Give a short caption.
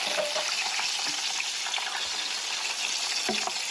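Chicken wings deep-frying in hot oil in a stainless pot: a steady crackling sizzle.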